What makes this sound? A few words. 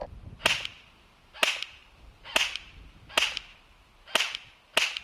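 airsoft rifle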